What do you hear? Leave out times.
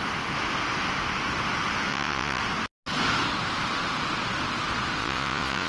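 Floodwater rushing and churning through the open gates of a river barrage.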